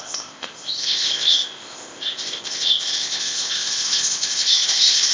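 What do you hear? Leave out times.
Eurasian tree sparrows chirping.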